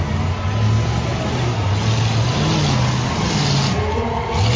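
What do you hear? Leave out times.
Tough-truck race engine revving hard and easing off again and again.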